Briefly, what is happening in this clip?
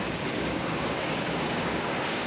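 Fish-net netting machine running: a loud, steady mechanical clatter, with short high-pitched metallic squeaks scattered through it.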